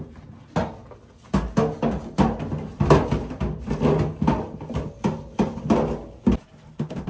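Dishes and kitchen utensils clattering as they are handled: an irregular string of sharp clinks and knocks, about two a second.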